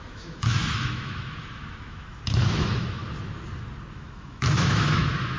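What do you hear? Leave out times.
Football being kicked and bouncing on the sports-hall floor in a futnet rally.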